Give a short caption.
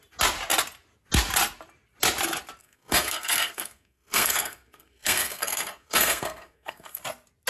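Claw hammer repeatedly striking the crushed metal motor housing of a ceiling fan on concrete: dozens of sharp, uneven blows with a couple of short pauses.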